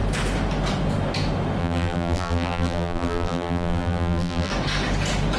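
Scattered light clicks and taps of plastic hardware as a red nylon safety padlock, a lockout hasp and a danger tag are handled, several of them close together near the end, over a steady low hum.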